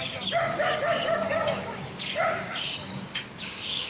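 An animal calling in several quick runs of short, repeated notes at one steady pitch.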